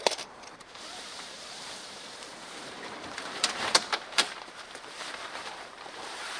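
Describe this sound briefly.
Outdoor camp gear being handled while packing up: scattered sharp clicks and knocks.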